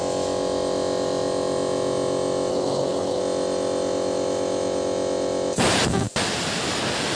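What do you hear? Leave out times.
Plasma cutter cutting steel plate: a steady buzzing hum.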